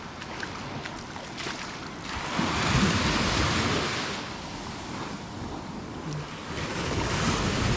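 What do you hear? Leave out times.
Small ocean waves breaking and washing up over the sand at the water's edge: a continuous wash of foam that swells and ebbs.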